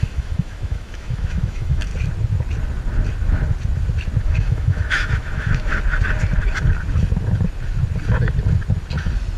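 Low rumble of wind and jostling on the microphone, with irregular soft scuffs from a dog walking close by on a snowy path. There is a brief louder rustle about four and a half seconds in.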